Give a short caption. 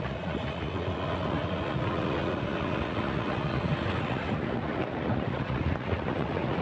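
Wind and road noise from riding on a Yamaha Serow 250 motorcycle, its single-cylinder four-stroke engine running beneath the rush of air, the engine note rising and falling now and then.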